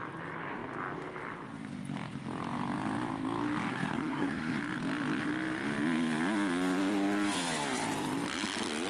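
Motocross bike engines, including a Yamaha YZ250F four-stroke, revving on the track. They get louder about three seconds in, and the pitch rises and falls several times through the middle as the throttle is worked through a corner.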